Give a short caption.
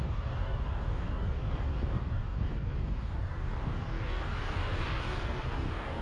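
Road traffic: a steady low rumble, with several vehicles passing by, each swelling and fading.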